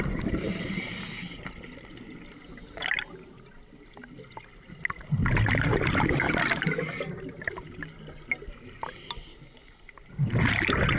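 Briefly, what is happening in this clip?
Scuba regulator breathing underwater.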